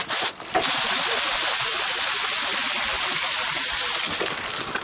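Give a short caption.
A vehicle's wheel pressing down on a sealed plastic bag of puffed corn snacks. A low engine hum comes first.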